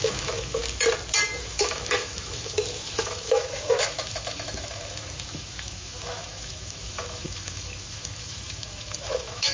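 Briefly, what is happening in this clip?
A metal spoon knocking and scraping against a stainless-steel pot while stirring chopped shallots, garlic, lemongrass and lime leaves frying in a little oil, with a faint sizzle underneath. The knocks come irregularly.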